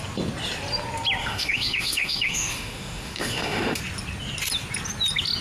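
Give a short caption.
Small birds chirping and trilling in repeated short phrases, some as quick runs of high notes and some as brief falling calls. Several brief thumps sound under them.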